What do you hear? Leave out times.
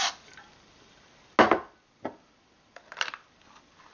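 Hand-handling of a CO2 air pistol and its parts: a few sharp knocks and taps of metal and plastic set down on a table.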